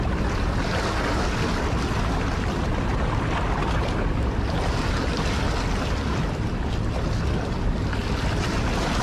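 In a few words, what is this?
rushing water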